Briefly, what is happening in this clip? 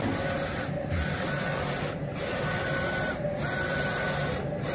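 Roland SP-540V wide-format inkjet printer printing its head-alignment test pattern after a print-head replacement.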